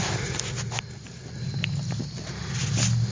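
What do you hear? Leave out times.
Small off-road engine working hard up a rocky hill climb.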